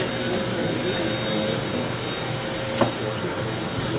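Steady room hum with a faint held tone, and a single sharp click about three seconds in.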